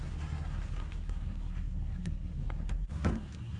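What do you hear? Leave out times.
Jeep Wrangler TJ engine running steadily at low revs while crawling a trail.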